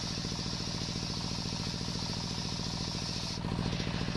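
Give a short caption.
Large belt-driven table circular saw running continuously while ripping young coconut wood into beams, its drive humming steadily under the hiss of the blade cutting. The tone and loudness shift abruptly several times as boards are fed through.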